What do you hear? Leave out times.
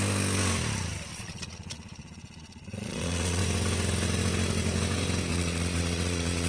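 Yamaha Grizzly 90 youth ATV's small single-cylinder four-stroke engine revving up in about five long bursts and dropping back to idle between them, as it tries to pull through deep mud.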